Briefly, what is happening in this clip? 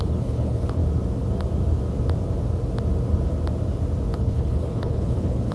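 Daewoo BH120F coach's engine and road noise heard from inside the driver's cab while cruising: a steady low rumble.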